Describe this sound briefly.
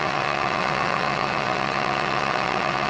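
Tractor engine running steadily, heard from inside the cab, while its hydraulics work the field cultivator's wing-fold cylinders.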